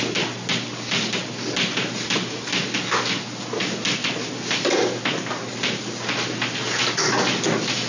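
Chalk writing on a chalkboard: a quick, irregular run of light taps and scratches, with a sharper knock about seven seconds in.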